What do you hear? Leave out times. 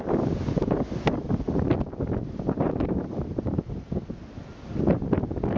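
Wind buffeting the microphone in uneven gusts over a Kubota HST tractor running as it clears deep snow.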